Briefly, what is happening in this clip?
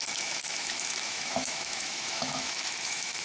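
Breaded zucchini slices shallow-frying in vegetable oil in a nonstick pan.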